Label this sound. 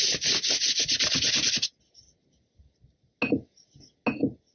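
paintbrush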